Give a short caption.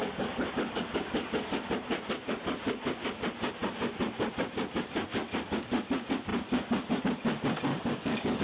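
LMS Black 5 4-6-0 steam locomotive working hard, its two-cylinder exhaust beating rapidly and evenly.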